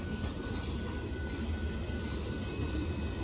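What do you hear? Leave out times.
Railroad crossing bell ringing steadily as a Union Pacific freight train comes on.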